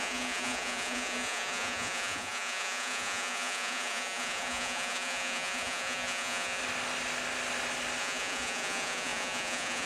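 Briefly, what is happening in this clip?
Ford Falcon XE's 250 cubic-inch (4.1 L) straight-six engine running hard and steadily, deliberately being run to destruction as it begins to smoke.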